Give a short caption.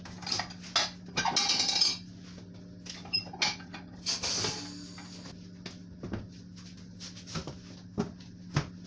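Metal clattering and knocking as tools and a tire bead spreader are handled.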